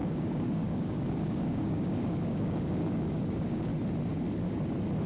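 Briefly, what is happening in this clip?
Jet engines of a GOL Boeing 737 at takeoff power during the takeoff roll, with the rumble of the runway, heard from inside the cabin: a loud, steady, low-pitched noise.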